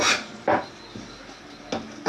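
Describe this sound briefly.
Wood being shaped by hand with an abrasive hand tool: repeated scraping strokes across a curved wooden piece, coming in runs with short pauses between them.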